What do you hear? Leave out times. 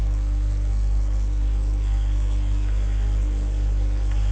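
Steady low electrical hum with a faint hiss under it: the recording's background noise, with no other sound.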